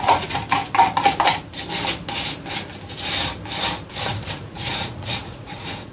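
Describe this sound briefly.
Wooden craft stick scraping thick black acrylic pouring paint out of a cup, in quick, repeated rubbing strokes.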